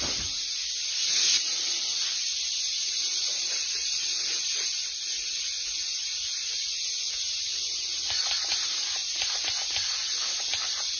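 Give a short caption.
Steady hiss of air from a powder coating gun spraying powder.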